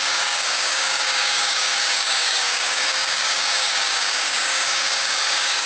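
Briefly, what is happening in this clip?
Sandpaper rubbed by hand along a wooden axe handle in rapid rhythmic strokes.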